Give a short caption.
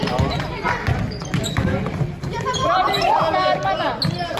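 A basketball bouncing repeatedly on a sports hall floor during play, with players' voices calling out across the hall.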